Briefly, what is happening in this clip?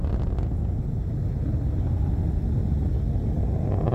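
Sonic booms and rumble from the descending Falcon Heavy side boosters.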